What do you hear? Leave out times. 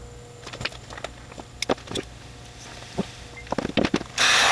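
Scattered light clicks and taps from handling wiring and small hand tools.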